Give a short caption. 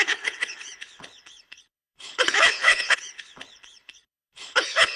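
High-pitched laughter in three bouts, each a run of quick rising-and-falling pitch swoops.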